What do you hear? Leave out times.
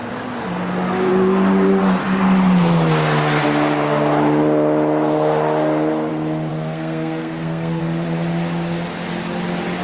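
Cars lapping a road course, their engines running hard and passing by in turn, the engine notes rising and falling as they accelerate and lift.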